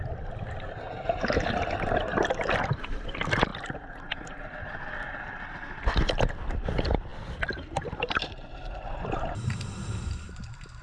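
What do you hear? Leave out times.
Scuba diver's regulator breathing heard underwater.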